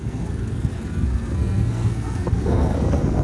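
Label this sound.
motor scooter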